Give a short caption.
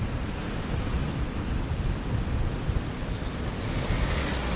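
Wind buffeting the microphone over the steady wash of surf.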